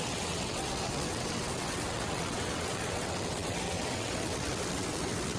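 Steady rushing of an artificial waterfall pouring over rockwork: an even, unbroken hiss of falling water.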